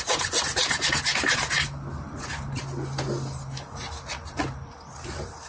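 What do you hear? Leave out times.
Cardboard being cut and handled.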